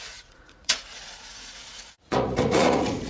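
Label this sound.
trowel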